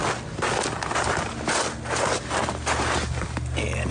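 Footsteps crunching through trampled snow, a steady series of short steps.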